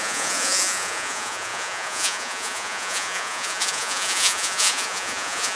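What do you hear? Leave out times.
Steady hum of street traffic, with frequent crinkling and small clicks as paper crepe wrappers and paper cups are handled.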